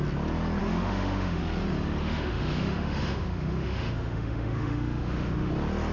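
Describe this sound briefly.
ATV (quad bike) engine running under load, its pitch rising and falling as the throttle goes on and off while it churns through deep mud ruts.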